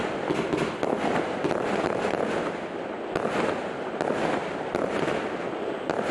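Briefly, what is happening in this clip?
Kimbolton 'Encore' 100-shot, 25 mm-calibre firework cake firing continuously.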